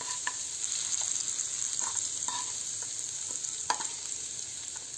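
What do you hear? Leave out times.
Diced potatoes frying in hot mustard oil in a nonstick frying pan: a steady sizzle, with a wooden spatula scraping and tapping as the half-fried potatoes are stirred and lifted out.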